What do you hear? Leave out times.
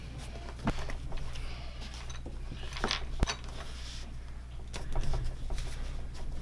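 Foam-backed headliner cloth being stretched and pressed by hand onto a rubberized console lid.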